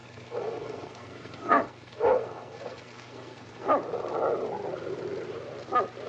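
Wolves growling and barking in a pit, with a few sharp barks standing out over a lower, steady snarling.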